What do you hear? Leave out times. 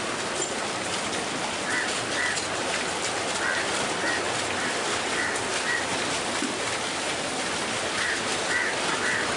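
Steady rain falling on wet ground.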